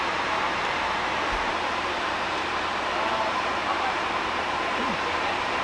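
Steady rushing noise of an airliner cabin in flight, the engine and airflow noise even throughout, with faint voices in the background.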